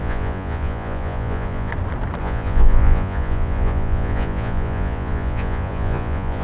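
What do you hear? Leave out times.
Steady rain falling, with scattered small ticks and uneven low rumbles.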